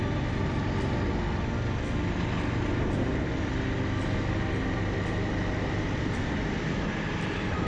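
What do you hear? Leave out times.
Motorcycle engine running steadily as the bike rides along, heard from the rider's own machine together with road and air noise.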